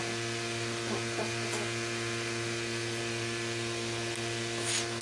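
Steady electrical mains hum, a stack of evenly spaced tones, with a few faint ticks. It cuts off suddenly just before the end.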